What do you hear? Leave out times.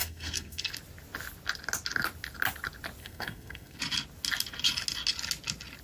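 Cat eating dry kibble from a dish: bursts of crunchy chewing and sharp clicks, with short pauses between mouthfuls.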